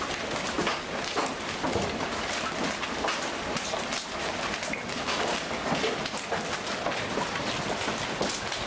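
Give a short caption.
Hail mixed with rain pelting down: a dense, steady clatter of countless small hits on paving and leaves.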